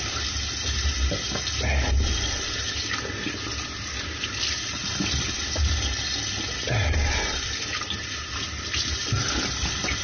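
Tap running into a bathroom sink while water is splashed onto the face to rinse after a shave, with louder splashes about two seconds in and again about seven seconds in.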